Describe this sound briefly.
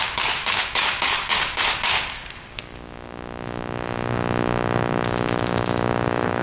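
A rifle fired in rapid, regular succession.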